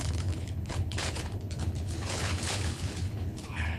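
Clear plastic packaging crinkling and rustling as it is handled, with a few sharp crackles.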